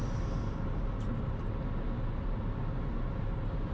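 Steady low road and engine rumble inside the cabin of a car moving at speed.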